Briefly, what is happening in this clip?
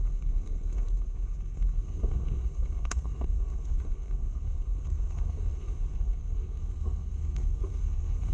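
Riding noise from a loaded bicycle on a gravel towpath: wind buffeting the microphone and tyres rolling over gravel make a steady low rumble.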